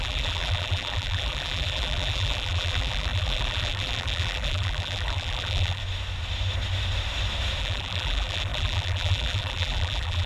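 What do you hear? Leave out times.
Steady road noise of a car driving at speed, a low drone of tyres and engine heard from inside the cabin, unchanging throughout.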